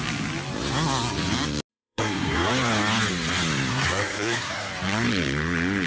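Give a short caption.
Dirt bike engines revving up and down through the gears.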